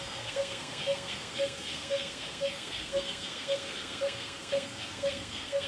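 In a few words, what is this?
bird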